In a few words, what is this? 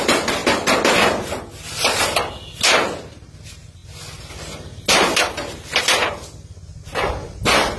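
metal impacts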